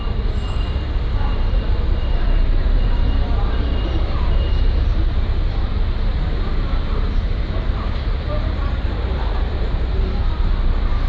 山外車站, Jinhu Township - At bus stop
At bus stop
金門縣 (Kinmen), 福建省, Mainland - Taiwan Border, 4 November 2014